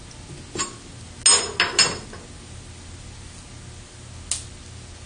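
About five sharp metal-on-metal clinks with a brief high ring, the loudest and most closely bunched about one and a half seconds in and a single one near the end. They come from handling the stopped metal lathe's chuck and a brass cartridge case.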